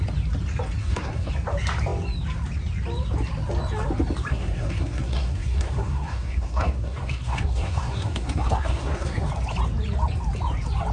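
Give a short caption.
A mixed flock of chickens and Muscovy ducks calling.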